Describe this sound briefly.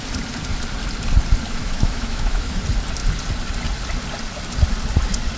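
Small stream splashing steadily as it runs down over a bed of stones.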